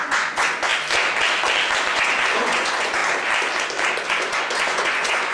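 Audience applauding: dense, steady clapping that picks up again after a brief dip at the very start.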